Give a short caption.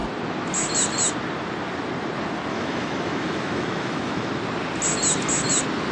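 High, thin songbird calls over a steady outdoor hiss.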